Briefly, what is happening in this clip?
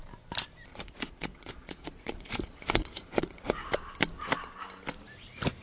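Open tin can of wet cat food knocked repeatedly against a plastic bowl to shake the food out.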